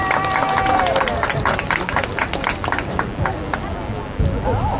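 A rapid run of sharp clicks or taps, about six a second, lasting about three seconds, with a short held tone near the start. Faint distant voices over a low rumble follow.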